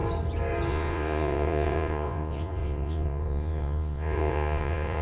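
Long Island Rail Road diesel train's horn sounding a chord in two long blasts: the first lasts about three seconds and the second starts about four seconds in. Under it is a low steady rumble, and birds chirp throughout, with one loud chirp about two seconds in.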